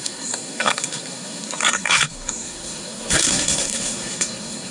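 Mourning doves pecking seed from a plastic dish: scattered sharp taps and crackles, loudest a pair about two seconds in, with a brief louder rustle a little past halfway.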